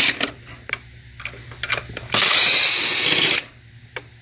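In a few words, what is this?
power tool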